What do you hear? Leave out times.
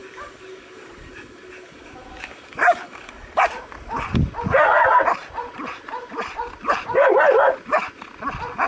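A dog barking at a decoy in a hiding blind, the bark-and-hold of protection training.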